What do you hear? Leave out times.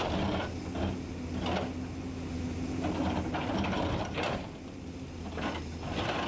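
Caterpillar 320C L excavator's diesel engine running steadily under load, with the bucket teeth scraping and knocking against a rock-and-earth cut face many times and loosened stone clattering down.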